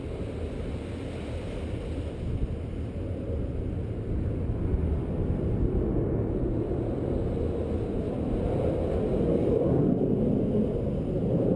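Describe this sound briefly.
Blue Angels F/A-18 Hornet jets flying over in formation.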